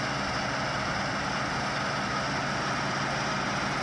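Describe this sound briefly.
New Holland TC56 combine harvester cutting and threshing rye: its engine and threshing machinery run steadily, growing gradually louder as the combine draws closer.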